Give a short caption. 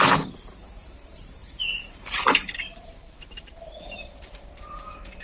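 Utility knife cutting a small fig scion into a V-shaped wedge for cleft grafting: several sharp clicks and short scrapes.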